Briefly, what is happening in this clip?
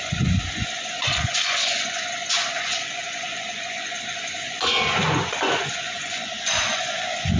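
Thin laser-cut plywood pieces clattering and knocking as they are lifted off the cutting bed and handled.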